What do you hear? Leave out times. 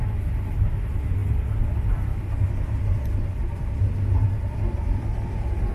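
CLAAS LEXION combine harvester running while harvesting grain, with its header reel and cross auger turning through the crop: a steady, heavy low rumble.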